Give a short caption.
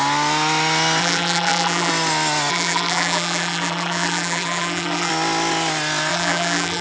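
Gas-powered string trimmer running at high speed while cutting weeds, its engine note steady apart from a few brief sags.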